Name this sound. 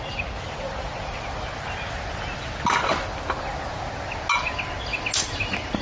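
sword clash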